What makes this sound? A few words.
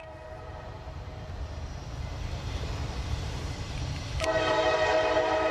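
train horn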